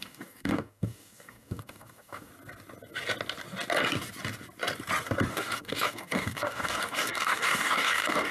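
Cardboard Donruss trading-card blaster box being handled and opened by hand: scattered taps and scrapes, then paper and cardboard rustling, crinkling and tearing, densest in the last two seconds as the packs are pulled out.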